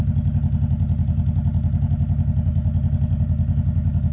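Honda CBR sport-bike engine idling steadily on a stand with its bodywork off, an even, fast pulsing beat that holds without revving.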